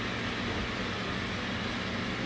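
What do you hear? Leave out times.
Steady rain falling over the street, an even hiss with a constant low hum underneath.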